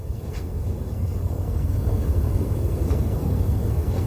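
A low, steady rumble that grows louder over the first couple of seconds and then holds, with a few faint ticks over it.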